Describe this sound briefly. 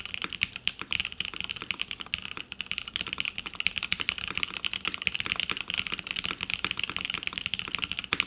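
Continuous typing on a Smith+Rune Iron165 SE 65% keyboard built with a flexible PETG plate, bottom gaskets only and no sound dampening, fitted with Milky Top H1 linear switches lubed with 205g0 and GMK keycaps. The keystrokes come in a dense, steady stream that starts just after the opening, with a few brief pauses.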